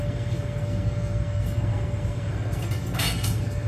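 Steady low hum of kitchen room background, then a brief clatter of a few sharp knocks about three seconds in, as kitchen things are handled while the pickling brine is readied.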